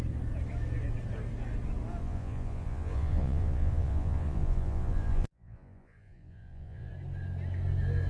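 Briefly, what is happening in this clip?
Steady low rumble with faint voices in the background.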